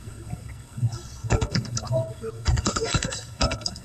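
Typing on a computer keyboard: a run of keystrokes starting about one and a half seconds in, as a short line of text is entered.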